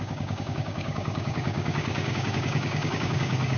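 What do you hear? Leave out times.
Suzuki 125 cc motorcycle's single-cylinder four-stroke engine idling steadily.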